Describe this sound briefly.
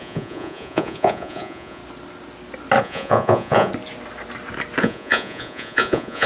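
Screwdriver working out a wood screw that holds a brass clock movement in its wooden case.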